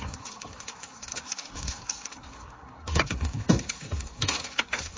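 Knocks and thumps in a small fishing boat as a speckled trout is netted and brought aboard: the landing net and the fish hitting the boat, with footsteps on the deck. A cluster of sharp knocks starts about three seconds in.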